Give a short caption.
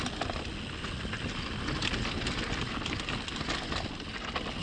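Mountain bike rolling down a rough grassy singletrack, with wind rumbling on the camera microphone.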